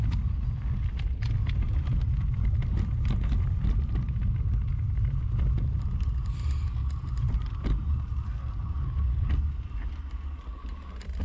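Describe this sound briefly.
Wind rumbling on the microphone of a camera riding a mountain bike down a bumpy dirt trail, with frequent sharp knocks and rattles from the bike over the ruts.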